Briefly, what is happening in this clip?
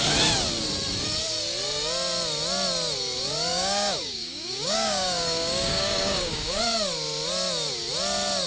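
FPV racing quadcopter's four brushless 2207 motors and propellers whining, the pitch rising and falling over and over with throttle changes, heard through the onboard camera's microphone.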